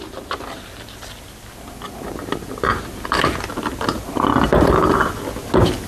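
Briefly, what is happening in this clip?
Small metal parts handled against a brake caliper bracket as a caliper slide pin and its rubber boot are worked out: a sharp click.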